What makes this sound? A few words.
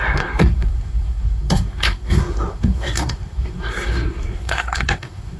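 Lego pieces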